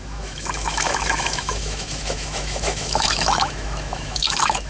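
Water trickling and dripping into an enamel basin, in uneven spells, the strongest a little past three seconds and about four and a half seconds in.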